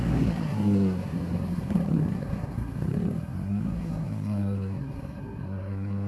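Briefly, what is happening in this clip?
Vintage car engine revving, its pitch rising and falling repeatedly.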